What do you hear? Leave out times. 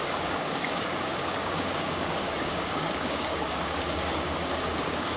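Shallow rocky stream rushing steadily over stones.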